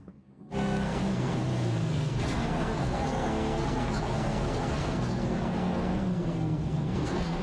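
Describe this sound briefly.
Modified off-road SUVs, a 1991 Ford Explorer and a 1991 Jeep Cherokee XJ, running at full throttle in a dirt drag race.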